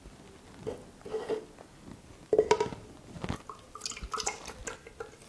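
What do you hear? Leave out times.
Raw egg whites being poured from a small glass bowl into a jug, trickling and dripping, with a few sharp knocks and clinks of the bowl and jug.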